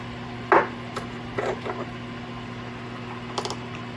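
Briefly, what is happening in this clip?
A small paint bottle and its plastic cap being handled: scattered light clicks and taps.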